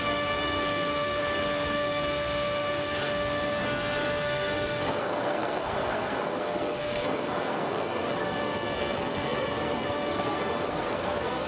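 Multiplex EZ Star's electric motor and propeller running near full throttle in flight: a steady whine over an even hiss of rushing air. The whine drops away about five seconds in, leaving mostly hiss, and returns more faintly later.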